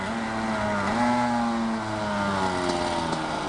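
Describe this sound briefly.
Two-stroke dirt bike engine under throttle, climbing in pitch and dropping back at each gear change several times as the bike comes up the street toward the listener.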